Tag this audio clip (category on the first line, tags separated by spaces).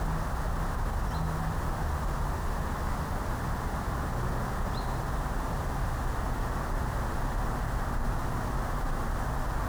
Soundscapes > Nature
raspberry-pi meadow phenological-recording natural-soundscape soundscape alice-holt-forest field-recording nature